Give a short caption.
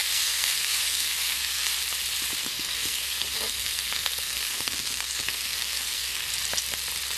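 A thick block of wagyu beef searing in a hot frying pan over a wood fire: a steady, dense sizzle.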